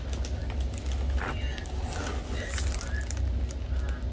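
Scattered light clicks and crinkles from handling a diamond painting canvas in its clear plastic film, over a low steady rumble.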